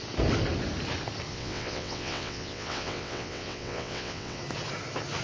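Footsteps walking across grass, with a low thump a little under half a second in, over a steady high chirring of crickets.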